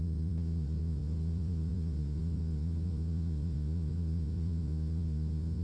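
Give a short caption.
Lexus IS F's 5.0-litre V8 idling steadily, heard through a custom valved exhaust with the resonators removed.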